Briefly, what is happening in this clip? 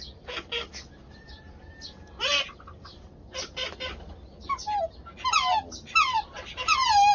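Black swans calling: many short falling calls.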